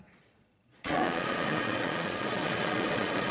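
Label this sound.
lathe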